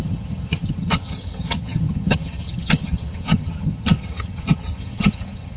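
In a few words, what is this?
digging bar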